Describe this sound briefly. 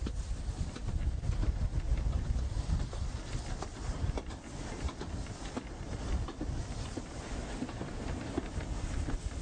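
Narrow-gauge railway carriage running along the line, heard from an open carriage window: a steady rumble and hiss of the moving train with scattered irregular clicks from the wheels on the track.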